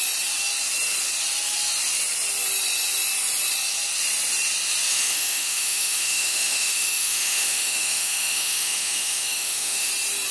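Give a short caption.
Electric car polishing machine running steadily as it buffs a car's paint, a motor whine over a high hiss.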